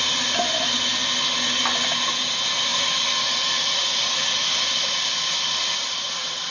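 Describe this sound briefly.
Large vertical band saw running and ripping lengthwise through a timber slab: a loud, steady, high hiss with a few faint steady tones beneath it.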